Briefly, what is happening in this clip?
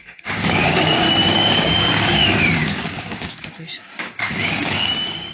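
Electric hand mixer beating cake batter in a plastic bowl.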